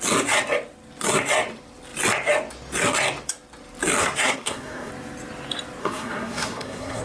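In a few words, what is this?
knife chopping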